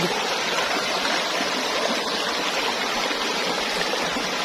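Shallow river water rushing steadily over rocks in a riffle.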